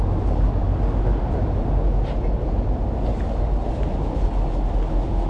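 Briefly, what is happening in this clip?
Street traffic.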